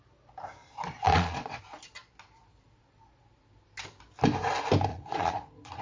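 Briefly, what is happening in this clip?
Scattered taps, knocks and light scrapes from handling a motherboard and hand tools on a workbench during desoldering.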